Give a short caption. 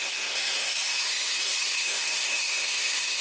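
Loud, steady jet turbine noise: an even hiss carrying two steady high whistling tones.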